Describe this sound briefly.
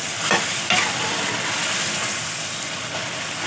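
Chicken pieces frying in hot oil and masala in a metal pot, sizzling steadily while a steel spoon stirs and scrapes through them, the chicken being sautéed (bhuna) in the spices.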